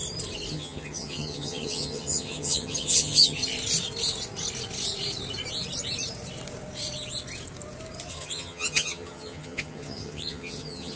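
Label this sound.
water splash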